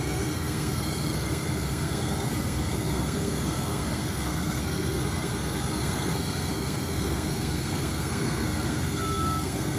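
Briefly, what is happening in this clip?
Four Wright R-1820 Cyclone nine-cylinder radial engines of a Boeing B-17G Flying Fortress running at low taxi power, a loud, steady, deep propeller drone as the bomber taxis.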